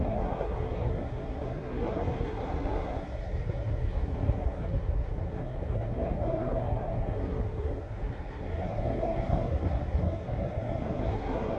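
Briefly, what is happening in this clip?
Wind rushing over the camera microphone of a paraglider in flight, a steady low buffeting rumble, with a wavering whistle that comes and goes several times.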